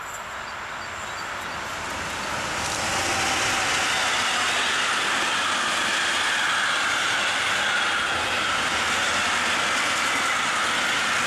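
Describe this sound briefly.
Electric-hauled intermodal freight train, pocket wagons loaded with semi-trailers, passing close by: a loud steady rumble and rattle of steel wheels on the rails.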